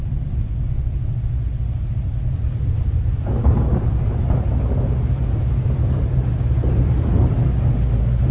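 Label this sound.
motorcycle engine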